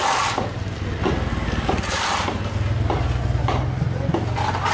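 A vehicle engine running at idle with a steady low hum, over irregular knocks and scrapes of hand tools, a tamper and a shovel, working cold-mix asphalt into a pothole patch. Broad hissing swells come and go about two seconds apart.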